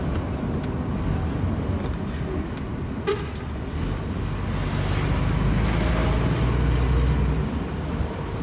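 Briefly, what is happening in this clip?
DAF truck driving under way: a steady low diesel engine and road rumble whose pitch shifts now and then.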